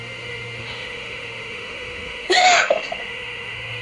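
Steady hiss of a ham radio receiver on an open frequency while listening for a reply after a CQ call, with one brief cough about two and a half seconds in.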